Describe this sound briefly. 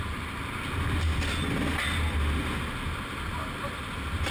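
Hall noise of an indoor go-kart track while the karts sit stationary, with a few sharp clicks and knocks scattered through it.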